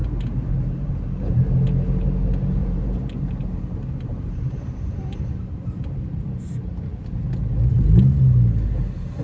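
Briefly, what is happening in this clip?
Car engine and road noise heard from inside the cabin while driving.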